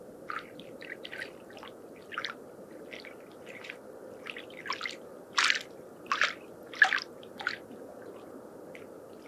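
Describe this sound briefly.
Small waves lapping at a lake shore: irregular little splashes and drips, a few louder than the rest, over a soft steady wash of water.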